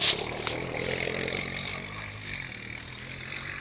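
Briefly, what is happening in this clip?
Honda TRX420 Rancher quad's single-cylinder engine running steadily as it drives out across thin ice and water, the sound slowly fading as it gets farther away.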